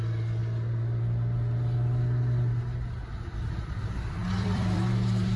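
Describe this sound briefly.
Car engine and exhaust running under load, its note holding steady pitches that step up several times.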